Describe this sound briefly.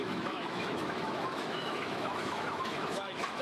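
Primeval Whirl spinning coaster car running, with the riders' voices going on over the ride noise throughout.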